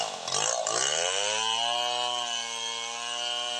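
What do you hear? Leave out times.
A large two-stroke chainsaw ripping lengthwise along a long log.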